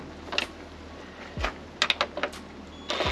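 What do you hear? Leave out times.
Cordless power driver (screw gun) spinning fasteners into an outboard's lower cowling, in three short runs.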